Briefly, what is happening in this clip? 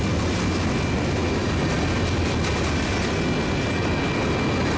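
A long train of empty open hopper cars rolling past at speed: a steady, loud rumble and clatter of steel wheels on the rails. A thin, steady high tone runs through it the whole time.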